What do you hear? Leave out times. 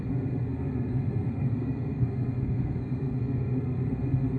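Gas furnace firing: the burners and the draft inducer running with a steady, low-pitched sound. This is the heat-up stage before the blower comes on.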